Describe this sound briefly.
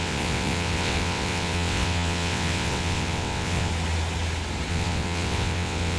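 Twin outboard motors running steadily under way, a constant low engine drone, over the rush of the churning wake and the wind.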